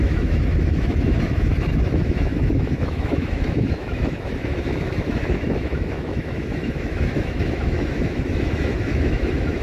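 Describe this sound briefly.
Intermodal freight train's loaded container wagons rolling past, a steady rumble of steel wheels on the rails with a few sharp clicks along the way.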